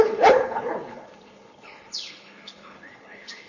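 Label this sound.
dog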